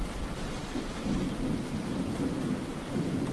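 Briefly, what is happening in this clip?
Heavy rain falling steadily, with low rolling thunder that swells up several times.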